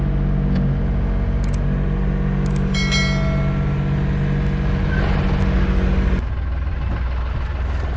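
Fishing boat's engine running steadily at sea, a constant droning hum, with a brief high ringing tone about two and a half seconds in. Partway through the sound changes abruptly to a lower, duller engine drone.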